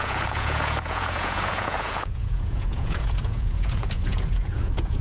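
A car's engine running as the car moves off, then, after an abrupt change about two seconds in, a heavy low rumble of the car driving with wind on the microphone.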